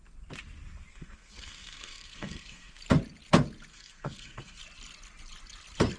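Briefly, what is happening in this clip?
Fishing rod and reel being worked from a wooden boat while retrieving a lure.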